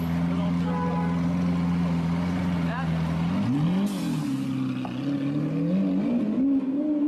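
Lamborghini supercar engine held at a steady raised rev for about four seconds, then revved up and down in quick blips with the pitch climbing, while flames shoot from its exhaust.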